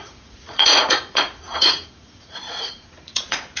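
Short pieces of square steel tubing clinking and knocking against the metal mill table and angle plate as they are set down and picked up: about five sharp metallic knocks with brief ringing in the first two seconds, then a faint scrape and a few lighter clicks.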